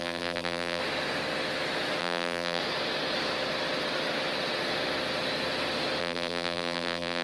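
Factory machinery running steadily: an even whirring noise with one constant hum tone through it, unchanging throughout.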